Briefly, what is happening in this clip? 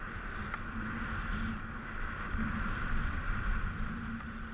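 Skis scraping and carving on hard-packed groomed snow during a fast descent, the noise coming in repeated surges, with wind rushing over the onboard camera's microphone.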